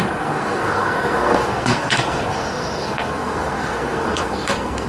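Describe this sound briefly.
Irregular small clicks and taps of hands handling and fitting small glide-adjuster parts onto an aluminium saw base on its track rail, with a few sharper clicks.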